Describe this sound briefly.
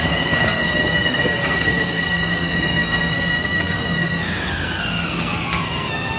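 Metro-North electric commuter train passing close by: wheels clatter rhythmically over rail joints.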